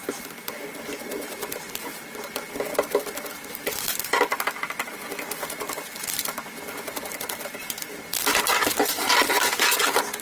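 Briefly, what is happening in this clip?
Irregular clicks, taps and scraping from a flathead screwdriver prying apart the metal frame and plastic parts of a laptop LCD panel.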